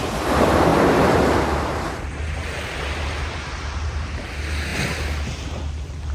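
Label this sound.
sea waves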